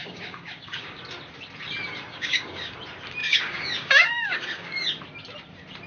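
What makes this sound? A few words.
parakeet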